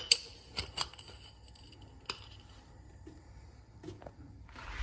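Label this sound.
spoon and pot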